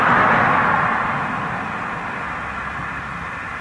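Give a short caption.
A vehicle passing by.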